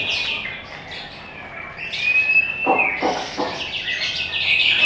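White-rumped shama (murai batu) singing a fast run of repeated notes in the 'trotol' style. There is a clear held whistle about two seconds in and a few short sharp clicks around three seconds, then another rapid run near the end.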